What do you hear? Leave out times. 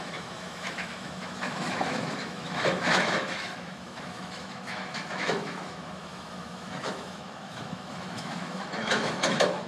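Hydraulic excavator's engine running steadily as its grapple works a pile of demolition debris.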